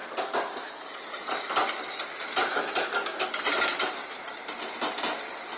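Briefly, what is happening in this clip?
Cat log loader working logs with its grapple: the diesel engine runs under load while the boom and hydraulics work, with many sharp knocks and clunks of logs and grapple throughout.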